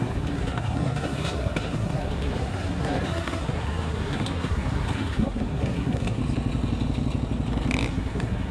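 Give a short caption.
ATV engine running and being revved.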